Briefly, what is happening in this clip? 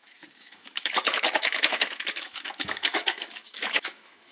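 Handfuls of fresh spinach leaves rustling and crackling as they are stuffed into a blender jar, in several bursts.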